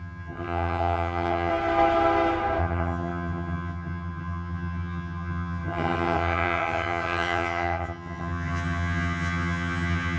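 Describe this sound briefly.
Horn of the lead Union Pacific GE diesel locomotive sounding several notes together in the grade-crossing pattern: two long blasts, a short one and a long one. The last blast is the loudest and drops in pitch as the locomotives pass, and the engines and wheels rumble on after the horn stops.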